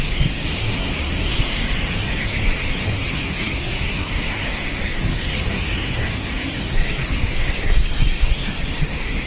Soundscapes > Urban
250729 180458 PH Hundreds of flying foxes
Hundreds of flying foxes (acerodon jubatus) at Puerto Galera. (take 4) I made this recording at dusk, in Puerto Galera (Oriental Mindoro, Philippines) while hundreds (maybe thousands ?) flying foxes were screaming and flying in the wind. Very impressive ! In the background, one can hear some noise and hum from the town. Recorded in July 2025 with a Zoom H5studio (built-in XY microphones). Fade in/out applied in Audacity.
acerodon-jubatus, ambience, atmosphere, bat, bats, field-recording, flying-fox, flying-foxes, hum, Philippines, Puerto-Galera, scream, screaming, soundscape, suburban, town, wind, windy